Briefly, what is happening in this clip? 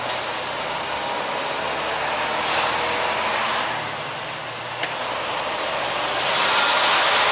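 Inside a semi truck's cab under way: the engine running with steady tyre and road noise on a wet road.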